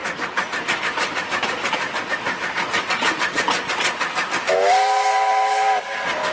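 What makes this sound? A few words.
steam locomotive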